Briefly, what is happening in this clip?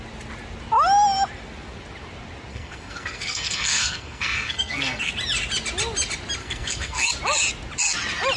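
Australian ringneck parrots calling at close range.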